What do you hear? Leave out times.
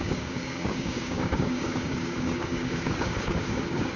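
ATR 72-600's twin Pratt & Whitney PW127M turboprop engines running at taxi power.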